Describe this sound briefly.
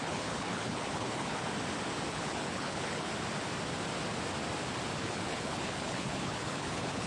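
River rapids and a waterfall rushing over rock: a steady, even rush of white water.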